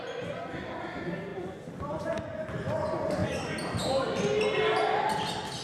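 Basketball bouncing on a hardwood gym floor, heard as short repeated thuds, under shouts and chatter from players and spectators in a large gym.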